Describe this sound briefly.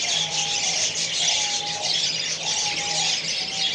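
A flock of budgerigars chattering and chirping without a break.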